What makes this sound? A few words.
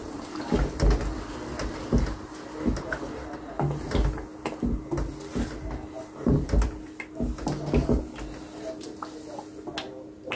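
stirring pot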